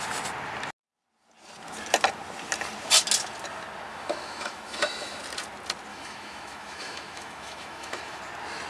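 After a brief dropout, scattered light metallic clicks and taps of hand tools, pliers among them, working at a brake line fitting under the car, over a steady background hiss.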